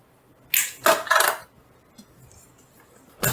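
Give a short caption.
Cardboard packaging being cut open and handled by hand.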